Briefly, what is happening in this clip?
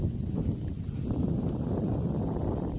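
Irish Sport Horse galloping on turf: dull, irregular hoofbeats over a steady low rumble.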